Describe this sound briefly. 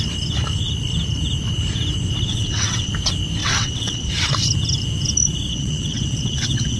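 Night insects in tropical jungle: crickets trilling in a steady high drone.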